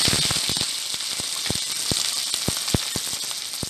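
Freshly added sliced onions sizzling in hot oil in a kadai over a high flame: a steady frying hiss with many scattered crackling pops, slowly easing in loudness.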